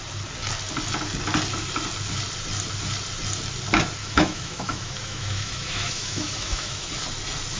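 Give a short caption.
A tomato and spice masala sizzling in a frying pan while a spoon stirs it. The spoon scrapes and knocks against the pan now and then.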